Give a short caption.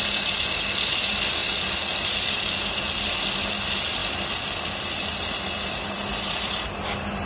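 A 3 kW fiber laser welding machine's cabinet hums steadily with a few fan-like tones.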